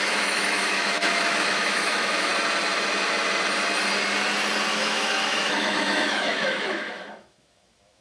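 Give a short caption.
Ninja CREAMi NC300EU ice cream maker running its Ice Cream program, its motor spinning the blade through a frozen pint of raspberry ice cream base with a loud, steady whir.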